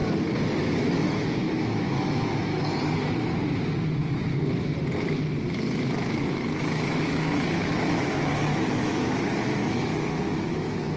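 Engines of several racing lawn mowers running steadily at speed, a continuous drone.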